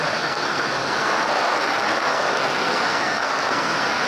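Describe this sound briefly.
Ultralight trike in flight: airflow buffeting the microphone in the open cockpit as a steady, loud rush, with the engine droning faintly underneath.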